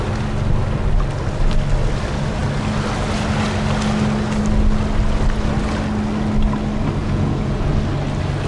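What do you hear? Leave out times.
Small waves washing over shoreline rocks, with the steady low hum of a motorboat engine out at sea and wind gusting on the microphone.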